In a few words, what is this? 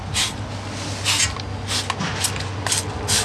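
spray can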